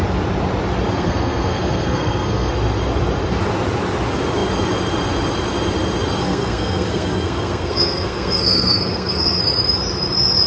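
PATH subway train pulling into an underground station platform, a steady low rumble of wheels on rail as the cars pass. About seven and a half seconds in, a high wavering wheel squeal sets in as the train slows.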